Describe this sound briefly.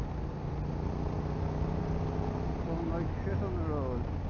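Yamaha Ténéré 700's parallel-twin engine running steadily at road speed, heard from the rider's position over rushing air.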